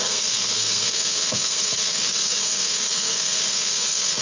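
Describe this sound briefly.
Raw ground-pork hamburger patties frying in hot fat in a pan: a steady sizzle that gradually gets louder as more patties go in. A few light taps sound against the pan along the way.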